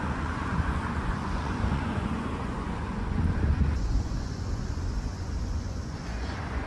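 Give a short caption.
Road traffic noise from a busy street: a steady low rumble of passing vehicles.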